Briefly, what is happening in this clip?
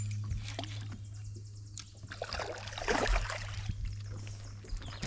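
A hooked smallmouth bass being landed.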